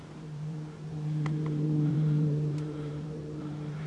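A steady low machine hum, one pitch with overtones, swelling louder about a second in and easing back near three seconds, with a few light clicks.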